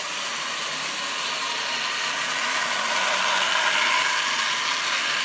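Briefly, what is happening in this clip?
OO-gauge model train running on its track: a steady mechanical rattle of wagon wheels on the rails.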